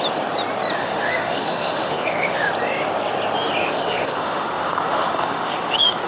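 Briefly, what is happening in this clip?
Many birds chirping and twittering, with a rapid high chattering trill running through much of it, over a steady low background noise.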